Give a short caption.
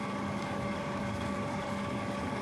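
Steady electric hum of a portable induction cooktop and its cooling fan.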